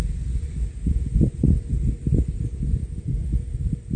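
Irregular low rumbling buffets on the microphone, soft thumps several a second with no clear tone.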